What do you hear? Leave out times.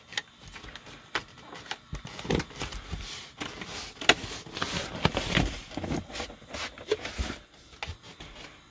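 Scattered clicks and taps of a Mercedes-Benz GLK350 rear seat backrest's lock and steel frame being worked by hand.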